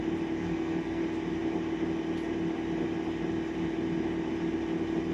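A steady machine hum with a constant low drone and a faint regular pulsing underneath.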